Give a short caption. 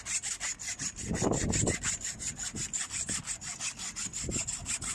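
Hacksaw cutting through a thick 120 mm power cable's plastic sheath, in steady, rapid back-and-forth strokes with an occasional low knock.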